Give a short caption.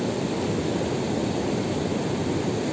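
Steady rush of a fast-flowing river running over rocks.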